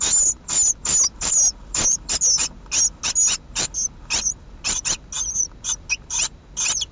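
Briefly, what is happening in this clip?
Great tit nestlings begging in the nest box.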